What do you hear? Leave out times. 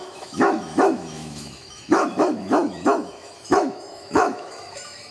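Large livestock guardian dog barking at the flock's fence.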